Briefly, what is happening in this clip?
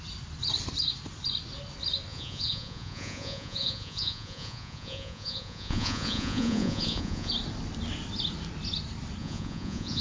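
Small birds chirping in short, high, repeated calls over a steady low background rumble.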